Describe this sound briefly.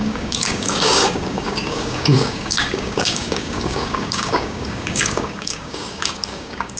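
Close-miked chewing and biting of crispy fried chicken coated in chili sambal, with irregular sharp crunches throughout.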